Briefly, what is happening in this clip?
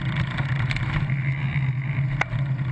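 Steady road and tyre noise from a moving bicycle, picked up close to the wheel by a camera on the quick-release skewer mount. A strong low hum runs throughout.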